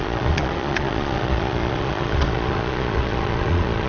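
Electric radiator cooling fan of an overheated, switched-off diesel car running on with a steady rushing sound, with a few light clicks.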